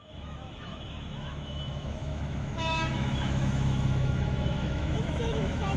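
Engines of an approaching convoy of tractors, a low rumble that grows steadily louder, with a vehicle horn sounding steadily for about two seconds from about three seconds in.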